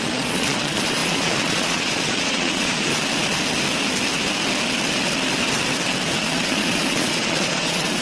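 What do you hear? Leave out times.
Steady wind rush on a handlebar-mounted camera's microphone, mixed with the tyre and road noise of a road bike riding along, with no distinct events.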